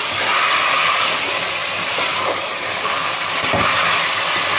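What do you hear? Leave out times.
Chicken pieces sizzling in hot ghee in a pot while they are stirred and turned with a wooden spoon.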